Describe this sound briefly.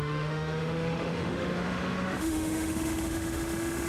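Sport motorcycle engine accelerating hard.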